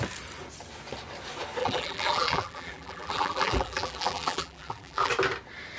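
Paper and card rustling and sliding as a 6x8 ring-bound mini album is unwrapped from its paper band and opened, with scattered taps and clicks of the album being handled. The sharpest tap comes about four and a half seconds in.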